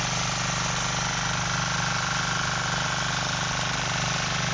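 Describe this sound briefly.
Rotakt walk-behind rotary tiller's small engine running steadily while its tines work the soil.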